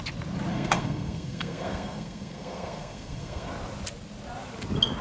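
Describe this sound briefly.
ElliptiGO stand-up elliptical bike rolling over brick paving.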